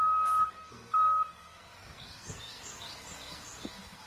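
Garbage truck's reversing alarm beeping twice at one steady pitch, then the truck's engine running, with birds chirping in the second half.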